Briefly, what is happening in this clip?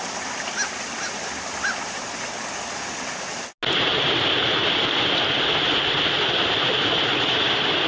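Creek water rushing over a small cascade, a steady, even rush.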